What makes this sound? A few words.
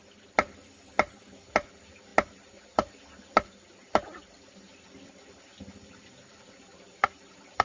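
knocking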